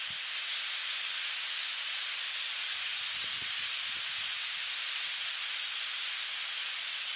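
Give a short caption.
Massed chatter of a huge flock of common grackles, thousands of calls blending into a steady high hiss.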